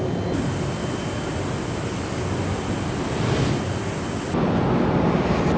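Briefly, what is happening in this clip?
Steady hum and hiss of an automotive body-shop production line, with no distinct mechanical strokes standing out.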